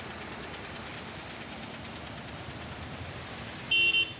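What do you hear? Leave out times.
Rushing water of a rocky stream cascade, a steady hiss.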